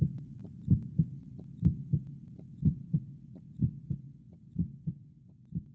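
Heartbeat: low paired lub-dub thumps about once a second, seven beats that fade steadily and stop near the end.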